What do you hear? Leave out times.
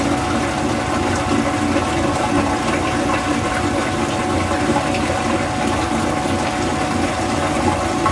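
KitchenAid Superba KAWS850LT1 top-load washer draining: the drain pump runs steadily with a faint whine while the wash water empties out of the tub.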